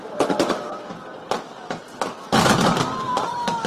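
Fireworks shells bursting overhead: a string of sharp bangs, then a louder, denser run of crackling bursts from about halfway in.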